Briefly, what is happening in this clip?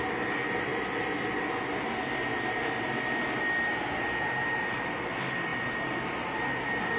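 Dry-cleaning machine running.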